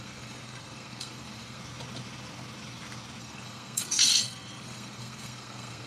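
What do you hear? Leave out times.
Metal tools and engine parts handled on a workbench.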